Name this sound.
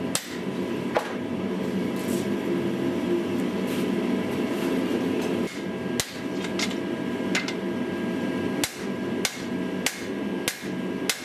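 forging hammer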